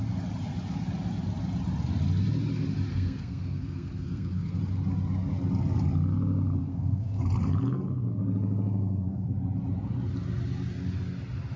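A car engine running steadily, its pitch shifting briefly about seven seconds in as the revs change.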